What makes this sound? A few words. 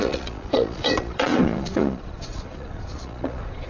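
cooking utensils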